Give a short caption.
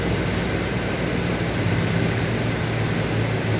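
A low engine drone that has just passed by, fading slowly, over a steady rushing noise.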